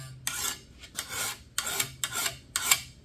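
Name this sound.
file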